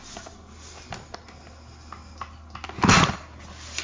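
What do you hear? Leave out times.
Red backing tape being peeled off the adhesive strip of a collapsible shower water dam, with crinkling of the plastic film and handling noise as the strip is pressed onto the tile floor. There are a few sharp knocks against the tile.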